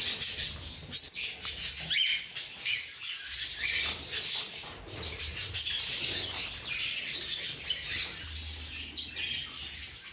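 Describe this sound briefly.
Many caged small birds, budgerigars among them, chattering and chirping without a break.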